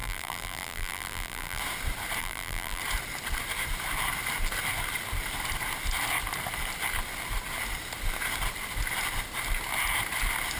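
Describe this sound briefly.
Footsteps walking up a dry gravel trail: a steady rhythm of low thumps with crunching and scuffing underfoot.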